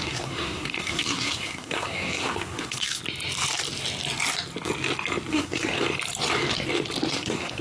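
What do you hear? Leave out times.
Close-miked eating sounds of fried chicken fingers and crinkle-cut fries: continuous crunchy bites and chewing, with frequent sharp crunches.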